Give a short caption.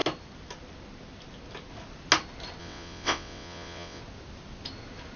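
Irregular sharp little clicks and ticks of a metal double-eyed bodkin being worked through open stitches on a knitting machine's steel needles, binding off.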